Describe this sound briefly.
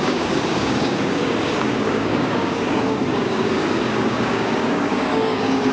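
A field of pure stock dirt-track race cars running at full racing speed together, a loud, continuous engine noise whose pitch rises and falls.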